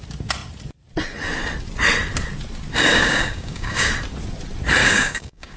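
A young woman breathing heavily, about one breath a second, over a steady low background. It starts after a second and a half of near silence.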